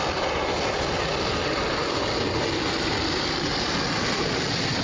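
A JNR Class D51 steam locomotive hauling passenger coaches past, with the steady running rumble of the train.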